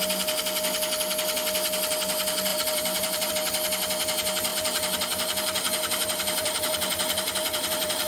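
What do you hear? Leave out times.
Straight parting tool cutting a groove into the side grain of a spinning bowl blank on a wood lathe under steady, consistent pressure: an even cutting noise over a steady tone from the running lathe.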